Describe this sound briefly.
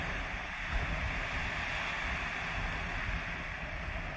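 Small waves breaking and washing up a pebble beach in a steady surf, with wind buffeting the microphone as a low rumble.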